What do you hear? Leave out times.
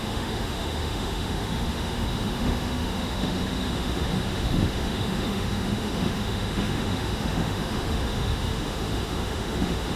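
Steady outdoor rumble of distant city traffic and wind, with the faint hum and rolling of a Tatra T3 tram creeping slowly along a curved track.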